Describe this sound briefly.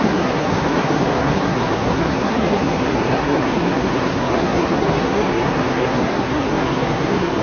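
Steady, even rush of the fast, silty Ganga river in torrent, pouring over and around large boulders.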